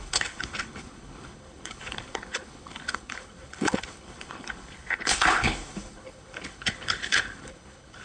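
Plastic candy wrapper of a Lil' Nitro gummy packet crinkling and tearing open by hand, an irregular run of crackles and clicks that is loudest a little past halfway through.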